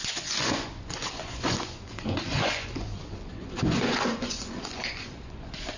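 Rustling and crinkling of plastic and foam packing material as a 3D-printed base plate is handled and lifted in a cardboard box, in uneven bursts, with one sharper knock about three and a half seconds in.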